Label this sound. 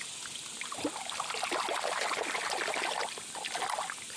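water splashing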